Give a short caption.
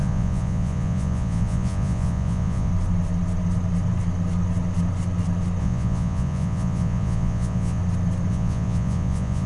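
Steady low hum of room background.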